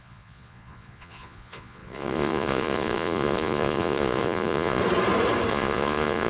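Badland 2000 lb electric winch motor and gear train running steadily, starting abruptly about one and a half seconds in, as its wire cable is paid out.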